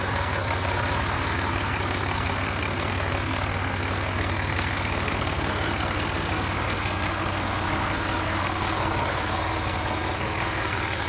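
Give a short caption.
Massey Ferguson 135 tractor engine idling steadily.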